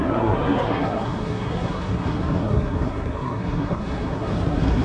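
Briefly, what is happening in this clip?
Airflow buffeting the microphone of a paraglider in flight, with a variometer beeping in a quick, steady series of short tones, its climb signal in a thermal.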